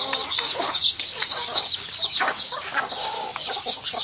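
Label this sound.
chickens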